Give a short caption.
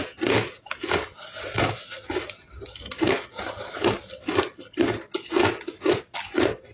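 Crushed ice being chewed with the mouth close to the microphone.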